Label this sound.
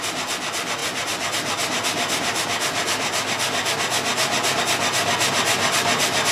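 sawmill saw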